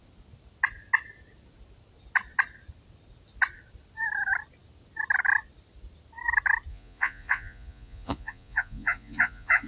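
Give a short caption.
Turkey clucks and yelps: scattered sharp single clucks, a few rougher drawn-out notes.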